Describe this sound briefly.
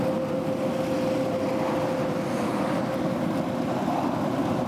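Fan running with a steady, noisy whir and a constant hum.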